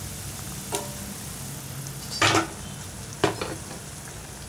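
Hot oil sizzling as pakodas deep-fry, with a metal perforated skimmer knocking against the pan three times; the knock about two and a half seconds in is the loudest.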